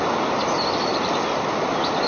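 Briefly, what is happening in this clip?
Steady rush of flowing river water.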